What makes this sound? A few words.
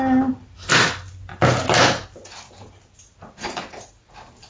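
staple gun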